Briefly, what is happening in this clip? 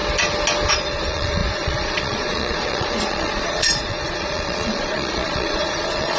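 Chipping hammer striking a fresh weld to knock the slag off the welded steel tube.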